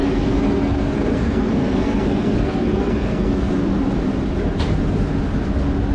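Steady hum of a train standing at the platform with its doors open, heard from just inside the door vestibule, with a faint click about four and a half seconds in.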